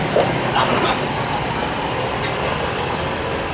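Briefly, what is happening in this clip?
Steady rumble and hiss of road traffic.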